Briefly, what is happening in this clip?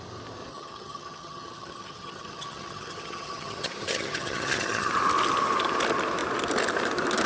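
G-scale live steam locomotive and its wagons running past close by: steam hissing, with rapid clicks and a rattle from the wheels and rolling stock.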